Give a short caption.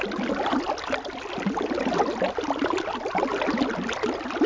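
Gentle lake waves lapping at the shore: a continuous, even sound of small splashes and trickling water, without distinct surges.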